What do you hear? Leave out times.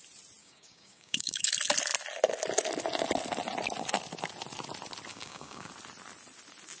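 A few sharp clicks and pops.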